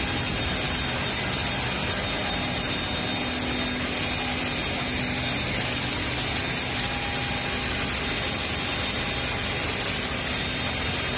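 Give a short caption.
Steady industrial roar of a petrochemical plant, with a low hum running through it and no single impacts.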